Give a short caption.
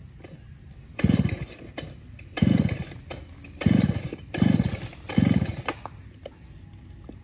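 Husqvarna 395XP two-stroke chainsaw being revved in short throttle blips, about a dozen over the stretch.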